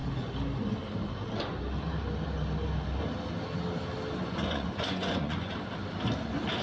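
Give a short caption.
Hitachi hydraulic excavator's diesel engine running under load as it digs earth and loads dump trucks, with frequent clanks and knocks from the bucket and the soil.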